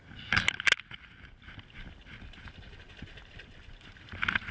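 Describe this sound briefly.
Wind on the microphone.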